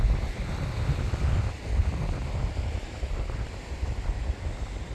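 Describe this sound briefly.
Mountain stream rushing and cascading over boulders, a steady water noise, with wind gusting on the microphone as uneven low rumbles.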